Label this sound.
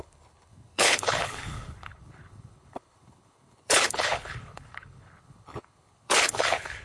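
pistol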